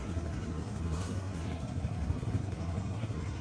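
Steady low rumble of an idling heavy engine, running evenly throughout.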